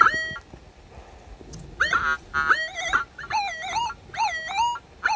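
Minelab CTX 3030 metal detector sounding target tones as its coil sweeps over the ground in all-metal mode: about six short bursts of warbling tones that jump and bend in pitch.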